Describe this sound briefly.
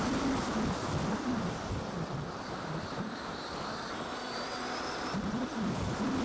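Air rushing past the onboard camera of a foam FPV model plane, over the buzz of its electric motor and propeller. The motor pitch rises and falls repeatedly as the throttle changes.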